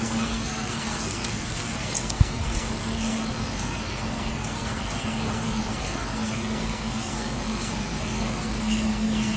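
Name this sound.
insect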